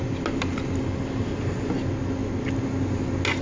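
A few light clicks and taps of a spoon and plastic measuring cup against a plastic food container as Miracle Whip is scraped into the tuna, with a quick cluster of taps near the end, over a steady low room hum.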